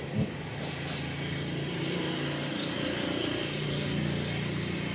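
A steady low motor hum that swells a little twice, with a brief sharp click about two and a half seconds in.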